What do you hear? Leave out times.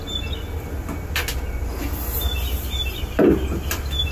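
Hollow knocks of a half-inch PVC pipe frame struck down against a wooden deck to seat its push-fit T and elbow joints.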